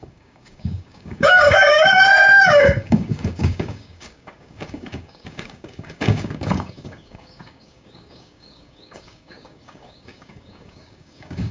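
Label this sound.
rooster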